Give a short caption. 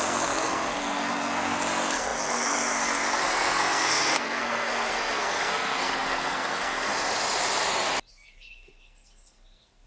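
Pressure washer spraying snow foam through a foam cannon.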